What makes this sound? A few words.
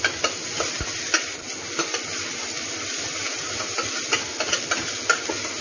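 frying onions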